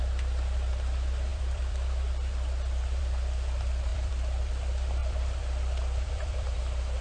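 Steady, even hiss of rain and water running over rocks, with a steady low rumble underneath.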